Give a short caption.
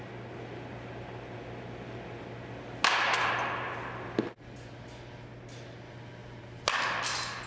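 Four batting-practice hits with a metal baseball bat, each a sharp crack that trails off in the room's echo, with a few lighter knocks after two of them. A steady low hum runs underneath.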